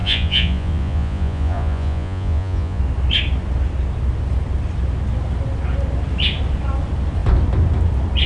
杉福村, Hsiao Liouciou Island - In the old house
Birds singing, In the old house
Zoom H2n MS +XY
Pingtung County, Taiwan